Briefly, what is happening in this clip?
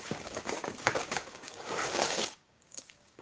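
Clear plastic toy packaging crinkling and a cardboard insert rustling as they are handled and pulled apart, in small irregular crackles.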